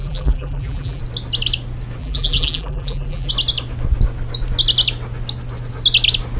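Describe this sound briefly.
Baby chicken chick peeping.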